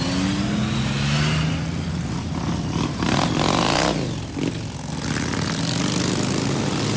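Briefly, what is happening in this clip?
A stream of motorcycles and a trike riding past one after another, each engine's note rising and falling as it goes by, mixed with other road traffic.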